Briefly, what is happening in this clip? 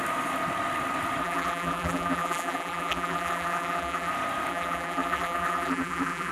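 Fire engine's engine and pump running steadily while the crew feeds a foam line.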